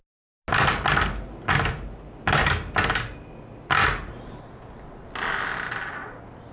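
Six sharp thuds at uneven intervals, each dying away quickly, followed about five seconds in by a short hissing rush.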